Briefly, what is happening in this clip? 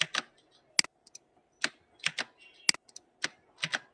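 Computer keyboard keystrokes.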